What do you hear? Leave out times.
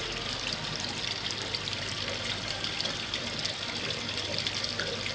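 Water running and splashing into a koi pond basin.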